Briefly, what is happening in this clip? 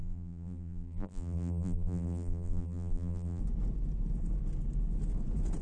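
Wind buffeting the microphone: a steady low rumble.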